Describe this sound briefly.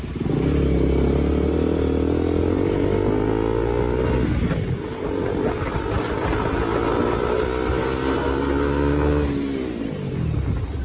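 KTM RC 200's single-cylinder engine through a modified exhaust, pulling through the gears while riding.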